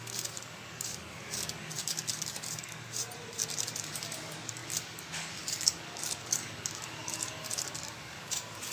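Foil seasoning sachet crinkling and crackling in irregular little bursts as it is shaken and squeezed out over a pot of hot water, with a steady low hum underneath.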